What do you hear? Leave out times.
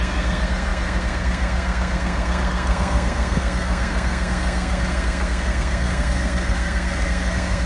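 British Rail Class 56 diesel locomotive's Ruston-Paxman V16 engine running close by with a deep, rapid beat.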